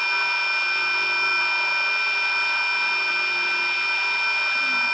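Metal lathe running and parting off a workpiece with a repaired parting blade, played back at eight times speed. It sounds as a steady high-pitched whine made of several fixed tones. The cut going through shows that the repaired blade holds its insert and works.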